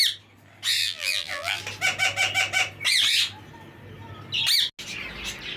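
Parakeet squawking: a series of loud harsh calls, with a rapid stuttering run of short calls about one and a half seconds in and another loud call near the end.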